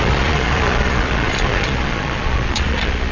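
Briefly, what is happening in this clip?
Steady low vehicle engine rumble, with a few sharp light clicks as the air-brake chamber is handled.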